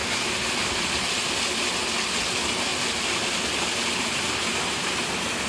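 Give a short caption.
Small mountain waterfall: a thin stream of water falling over a rock ledge and splashing onto boulders into a shallow pool, a steady rushing and splashing.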